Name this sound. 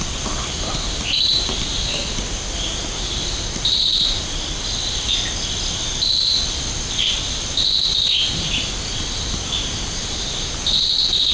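animal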